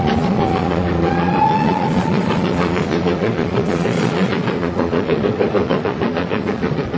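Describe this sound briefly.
Steam-hauled passenger train heard from one of its own coaches.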